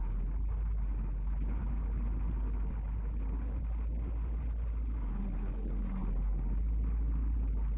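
Tractor engine running steadily under way, a deep, even rumble heard from inside the cab while the loader carries a log.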